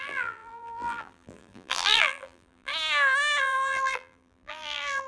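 Kitten meowing loudly four times: a meow of about a second, a short shrill cry, a longer call that is the loudest, and another of about a second.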